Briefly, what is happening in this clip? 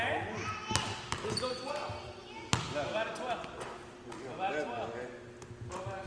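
Basketballs bouncing on a hardwood gym floor, irregular thuds throughout from dribbles and loose balls, with people talking in the background.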